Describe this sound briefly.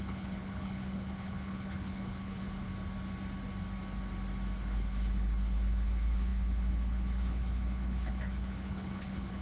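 Steady drone inside a Boeing 737-900 airliner cabin.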